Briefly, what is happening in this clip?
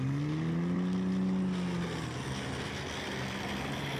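CVR(T) Scimitar light tracked armoured vehicle driven hard over rough ground, its engine revving up and easing off several times over a steady noise of tracks and running gear.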